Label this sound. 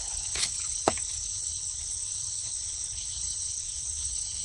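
insects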